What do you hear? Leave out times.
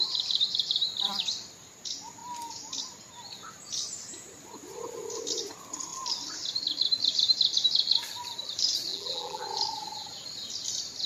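Birds calling and chirping.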